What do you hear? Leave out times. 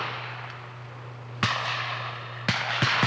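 Several hunters' shotguns firing at flying ducks in irregular volleys of sharp reports, each shot trailing off in a long rolling echo.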